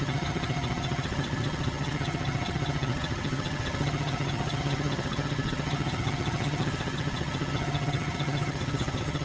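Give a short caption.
Railway level-crossing warning alarm sounding a steady two-tone signal.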